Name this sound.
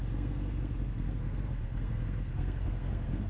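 motorcycle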